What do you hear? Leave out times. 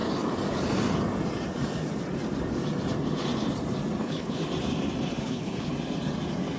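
Gas burners firing into a melting furnace.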